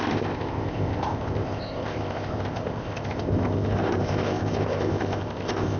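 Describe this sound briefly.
Running noise of a moving vehicle heard from inside: a steady low hum under a rushing noise.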